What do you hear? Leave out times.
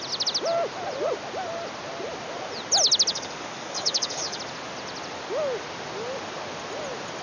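Bird calls from a nature recording opening a nu-disco track, with no beat yet. Four bursts of quick high trills, each about ten rapid notes, come with scattered short rising-and-falling chirps lower down, over a steady hiss.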